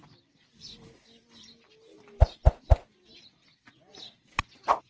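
Five sharp knocks: three in quick succession about two and a half seconds in, and two more near the end. Faint bird calls and low voices run underneath.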